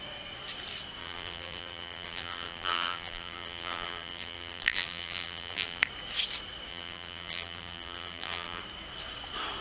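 Night insects, crickets by the sound, keeping up a steady high trill. A few soft rustles and a couple of sharp clicks come through the middle.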